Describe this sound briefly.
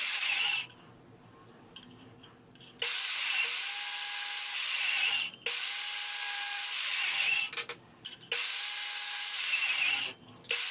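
Portable bandsaw running and cutting through a thin carbon fiber sheet: a steady hiss with a faint whine.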